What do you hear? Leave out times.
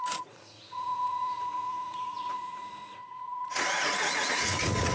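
Dodge Ram 5.7 Hemi V8 being started: clicks and a faint steady hum as the key is turned on.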